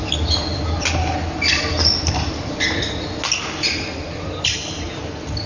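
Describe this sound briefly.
Badminton rally: rubber-soled court shoes squeaking sharply on the wooden floor, mixed with the crisp clicks of rackets striking the shuttlecock, over a steady low hum.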